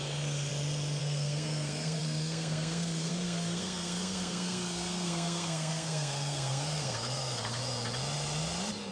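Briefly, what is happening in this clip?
International 1466 Hot Farm pulling tractor's turbocharged diesel engine running flat out under load while pulling the sled. Its pitch dips and recovers a couple of times.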